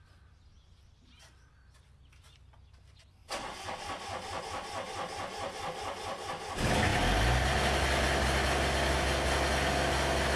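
Rice combine harvester's diesel engine being cranked by its starter for about three seconds, then catching about six and a half seconds in and running steadily and loudly.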